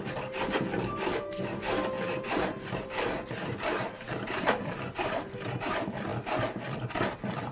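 Fore plane cutting wood in repeated strokes diagonally across a wide bench top, each stroke a rasping swish as a shaving peels off. The plane is knocking down the raised, pillowed middle of the top to flatten it.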